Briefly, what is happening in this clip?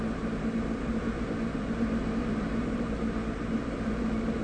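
Steady low hum with a faint hiss, with no change while the knob is turned.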